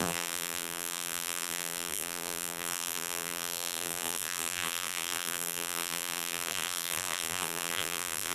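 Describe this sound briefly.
Wood campfire crackling.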